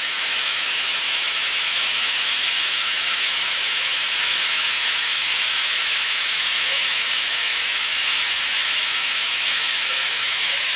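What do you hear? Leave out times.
Vacuum oil extractor hissing steadily as it sucks oil out of the engine sump through a tube in the dipstick tube; it starts abruptly. The oil it draws out is a small flushing charge of fresh oil.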